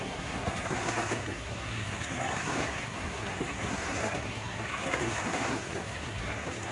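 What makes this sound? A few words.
waves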